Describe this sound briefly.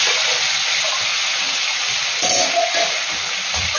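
Ginger, garlic and onion paste sizzling in hot oil in a kadai, stirred with a metal spatula that scrapes and knocks against the pan.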